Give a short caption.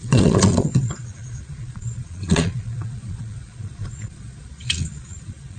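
Chopped fruit tipped from a white bowl into a glass bowl: a few faint knocks and clatters as the pieces land and the bowls touch.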